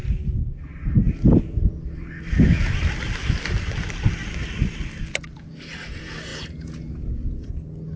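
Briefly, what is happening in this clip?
Handling noises on a fishing boat.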